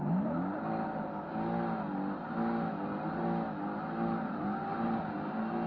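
Car engine revving up and down over and over, about twice a second, over a steady haze of tyre and road noise.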